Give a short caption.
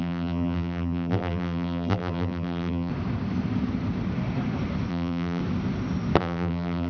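Fireworks display heard from the crowd.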